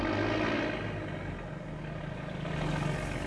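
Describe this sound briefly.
Boat engine running hard at high throttle.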